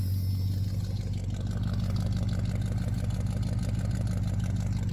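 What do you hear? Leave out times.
1985 Chevy C10's 350 small-block V8 idling steadily just after starting, running through its new exhaust.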